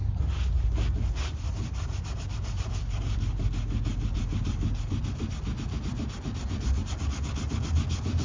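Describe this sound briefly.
Soft-bristled detail brush scrubbing a soapy fabric hood insulation pad in quick, steady strokes.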